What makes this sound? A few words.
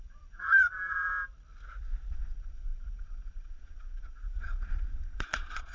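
goose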